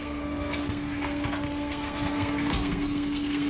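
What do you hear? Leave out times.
Bulk-waste truck's hydraulics running with a steady hum while bulky items are crushed, wood cracking and splintering several times.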